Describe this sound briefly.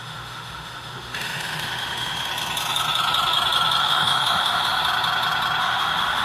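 Model diesel locomotive, a Kansas City Southern ES44, running with its train of covered hoppers: a steady engine-like running sound.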